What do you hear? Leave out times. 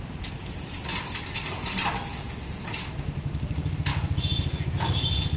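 Dump truck's diesel engine running to work the hydraulic hoist as the tipper bed rises.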